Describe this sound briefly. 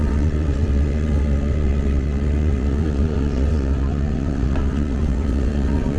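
Airbus A320-family airliner cabin noise heard from a window seat: the steady drone of the jet engines and airflow in the climb.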